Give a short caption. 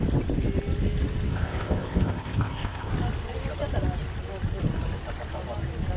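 Wind rushing on the microphone and water running along the hull of a moving river sightseeing boat, a steady low rumble.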